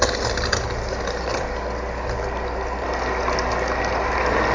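Electric hand mixer running steadily, beating eggs with sugar and salt in a bowl. It starts right at the beginning and grows slowly louder.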